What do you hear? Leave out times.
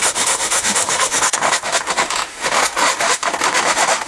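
Hand saw cutting across a plastic half-round gutter in rapid rasping back-and-forth strokes.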